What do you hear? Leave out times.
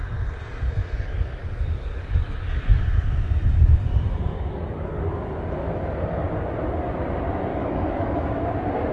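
Twin turbofan engines of a Yak-130 jet trainer: a low steady running during the taxi.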